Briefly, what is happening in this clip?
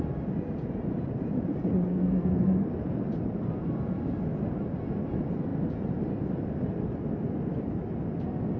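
Kawasaki Vulcan S 650's parallel-twin engine running steadily at highway cruising speed, heard from the moving bike with road and wind noise.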